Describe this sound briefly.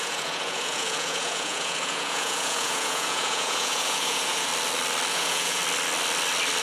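Diesel garden tractor engine running hard under load as it drags a weight-transfer sled, steady and growing gradually louder as it comes closer.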